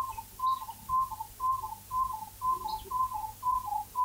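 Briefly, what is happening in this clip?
Burchell's coucal calling.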